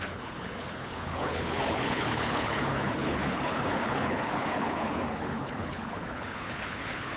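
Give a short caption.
Kawasaki Zephyr 1100's air-cooled inline-four idling steadily through a MID-KNIGHT aftermarket exhaust.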